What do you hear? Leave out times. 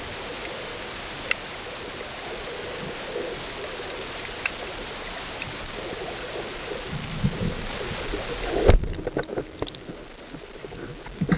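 Steady underwater hiss with scattered faint clicks, heard through an underwater camera's housing.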